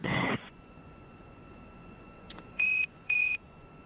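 A brief burst of radio static, then low hiss, then two short high beeps about half a second apart on the mission's air-to-ground radio loop. Such tones mark a radio transmission.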